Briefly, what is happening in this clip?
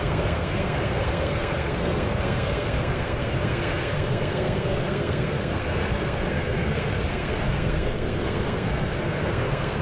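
Airliner jet engines running steadily under a loud, even rush of noise, with wind buffeting the microphone.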